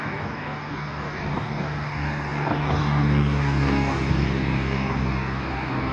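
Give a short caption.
A Boeing 787 jet airliner passing low on approach with its landing gear down.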